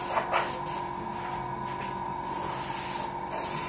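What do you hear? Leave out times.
Airbrush hissing in many short spray strokes as the trigger is pressed and released, with a steady hum underneath.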